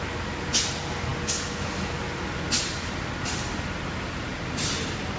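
Short sharp hisses, like air being let out, coming in pairs about every two seconds over the steady hum of a factory workshop.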